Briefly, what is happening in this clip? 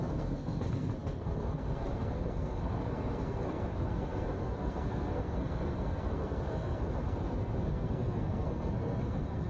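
Express passenger train running on the line: a steady, unbroken noise of the coaches' wheels on the rails.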